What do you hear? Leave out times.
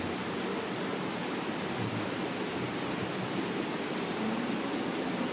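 Steady background hiss from the recording microphone, with a few faint low sounds.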